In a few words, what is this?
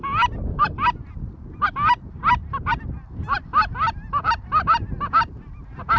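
goose call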